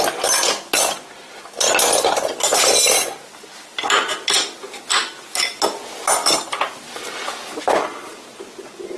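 Irregular clusters of sharp metal-on-metal clinks, rattles and scrapes from steel tools being handled at the lathe, as the Morse taper reamer is about to be taken out of the tailstock quill. There is a last single clink near the end.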